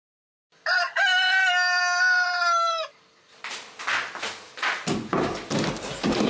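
A rooster crows once, a single drawn-out call of about two seconds with a slight fall in pitch. It is followed by a run of uneven scuffles and thumps.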